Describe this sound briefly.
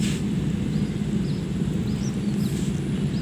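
Steady low outdoor rumble with many faint, quick high chirps scattered through it, and a few soft brief rustles.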